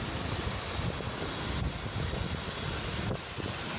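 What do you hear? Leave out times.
Distant helicopter running on the ground, a steady rushing noise with a faint high turbine whine, mixed with wind buffeting the microphone.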